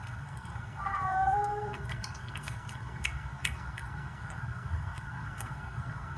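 Domestic cat giving one short meow about a second in, followed by a scatter of faint clicks, over a steady low hum.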